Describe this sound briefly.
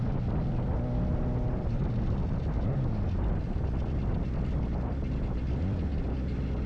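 Sport motorcycle engines running on the road over wind rushing on the microphone.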